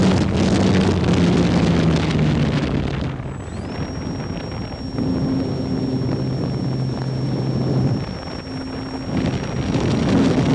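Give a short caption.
Electric motor and propeller of a ParkZone T-28 radio-controlled warbird in flight, heard from a wing-mounted camera: a steady high motor whine and propeller buzz with wind rushing over the microphone.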